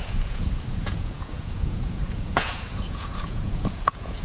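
Stone roller (nora) rocked and pressed over peeled prawns on a carved stone grinding slab (shil), crushing them coarsely: a steady low rough rumble of stone on stone, with a few sharp clicks.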